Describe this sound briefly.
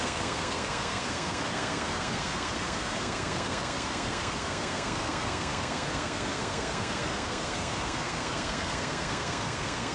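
Loud, steady rush of water from a mountain valley stream swollen by heavy rain.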